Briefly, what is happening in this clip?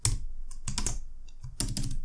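Keystrokes on a computer keyboard, typed in short irregular runs.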